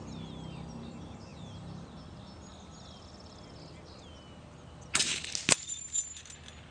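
A CZ-455 Trainer .22 LR bolt-action rifle fires one shot about four and a half seconds in. About half a second later comes a sharp ping with a brief high ring as the bullet strikes a small hanging steel plate at 75 yards.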